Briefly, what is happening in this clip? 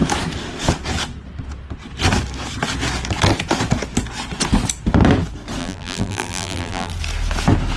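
A cardboard shipping box being cut open with scissors and its flaps torn and pulled apart by hand: irregular cardboard tearing, crinkling and scraping.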